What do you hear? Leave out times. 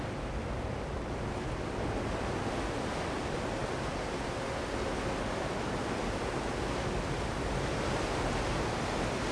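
Steady rushing of wind and churned water on a ferry's open deck as it pulls into its slip, slowly growing louder, with a faint steady hum underneath.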